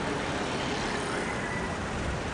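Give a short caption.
Road traffic passing close by.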